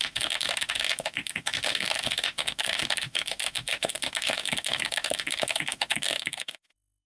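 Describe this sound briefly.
Fast typing on a mechanical keyboard with Kailh Crackle Ice clicky switches (click-bar Box switches, full POM housing) under SA-profile ABS keycaps, on an FR4 plate in an aluminium case. The typing gives a dense run of crisp clicks.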